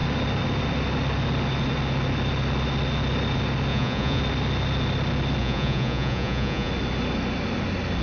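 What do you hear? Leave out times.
Cabin noise of a Socata TB20 Trinidad, its six-cylinder Lycoming IO-540 and propeller running at low power on landing.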